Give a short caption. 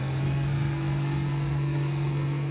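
Heavy diesel engines running steadily with a low drone: a loaded Tata tractor-trailer crawling through deep mud while a backhoe loader pushes at the trailer's rear.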